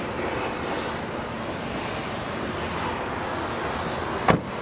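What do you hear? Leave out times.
Steady traffic-like background noise with no clear engine note.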